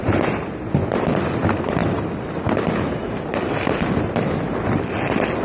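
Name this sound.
fireworks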